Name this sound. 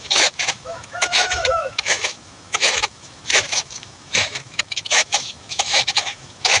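footsteps in snow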